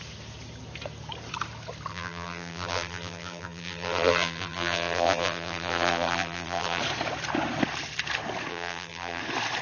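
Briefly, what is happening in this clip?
Shallow muddy floodwater splashing and sloshing as hands slap and scoop at the surface, in bursts of quick splashes with quieter gaps between them.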